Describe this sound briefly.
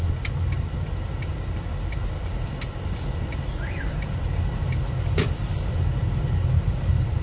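Steady low rumble of a car's engine and tyres, heard from inside the moving vehicle.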